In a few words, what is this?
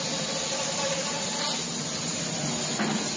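wood chunks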